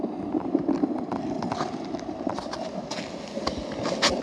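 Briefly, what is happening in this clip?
Plastic sled sliding over packed snow and ice: a steady scraping hiss that grows louder as it comes closer, with scattered clicks and knocks from bumps.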